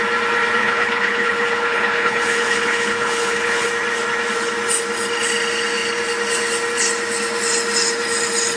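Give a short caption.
Manual metal lathe running with a steady hum and whine while a carbide parting tool cuts through a spinning blue acetal blank, stringy plastic swarf peeling off.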